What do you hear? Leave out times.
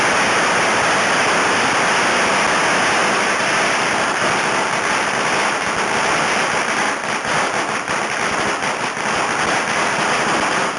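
Firecrackers going off: a few separate bangs.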